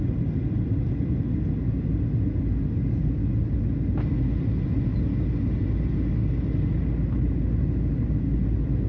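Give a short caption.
Steady low rumble of jet engines and rushing air heard inside an airliner cabin as the plane descends on approach.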